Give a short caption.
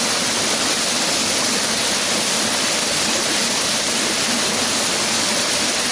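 Steady rushing, hissing noise that holds an even level throughout.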